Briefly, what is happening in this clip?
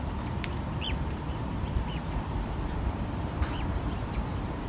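Small songbirds chirping outdoors.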